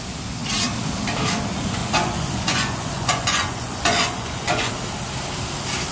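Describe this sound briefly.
Food sizzling on a Blackstone flat-top griddle, with a metal spatula scraping and clacking against the steel cooktop in short, irregular strokes.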